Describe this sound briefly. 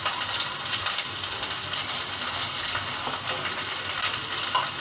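Chopped onions sizzling in a little hot oil in a kadhai, with the spatula scraping and clicking against the pan now and then as they are stirred.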